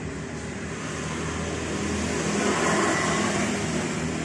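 A motor vehicle's engine hum with rushing noise, swelling to its loudest about two and a half seconds in and then fading.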